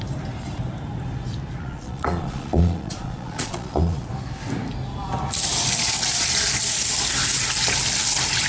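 A few knocks on a plastic cutting board as the knife and snail meat are handled, then a little past halfway a kitchen tap is turned on and its spray runs steadily over the sea snail meat on the board.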